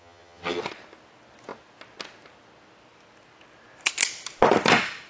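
Hand crimping tool working on a wire and terminal: a few light clicks, then a quick run of sharp snips and snaps about three and a half to four and a half seconds in.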